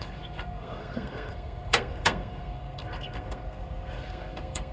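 A few sharp clicks: two about a third of a second apart near the middle, and two more close together near the end, over a faint steady tone.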